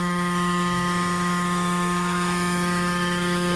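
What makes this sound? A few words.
vehicle horn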